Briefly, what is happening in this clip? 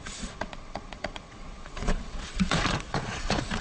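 Computer keyboard being typed on: scattered key clicks.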